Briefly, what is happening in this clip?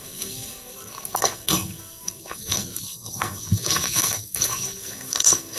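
Clear orange slime being stretched and squeezed by hand, giving faint, irregular wet clicks and crackles.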